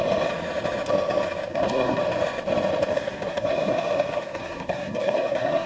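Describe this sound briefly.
Homemade gasoline vapor burner firing under a steam boiler, a continuous rushing flame noise that wavers slightly in strength. The burner is struggling to stay lit and burn evenly, with little spare heat or fuel.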